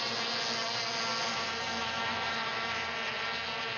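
Several two-stroke racing outboard motors running together at racing speed, a steady, dense buzz of many engine tones at once.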